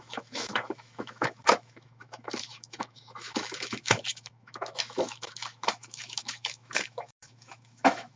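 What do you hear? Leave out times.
Crinkling and tearing of plastic shrink-wrap and foil wrappers on sealed trading-card boxes and packs, in irregular crackly bursts with brief pauses, along with cardboard card boxes being handled.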